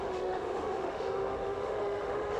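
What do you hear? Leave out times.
Warsaw Metro train heard from inside the car as it pulls away into the tunnel: the traction motors whine with a pitch that rises slightly as it gathers speed, over the steady rumble of wheels on rail.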